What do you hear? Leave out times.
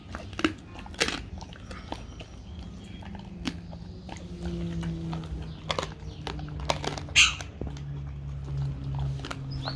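Dog chewing a raw turkey wing, with irregular wet chewing and several sharp bone crunches.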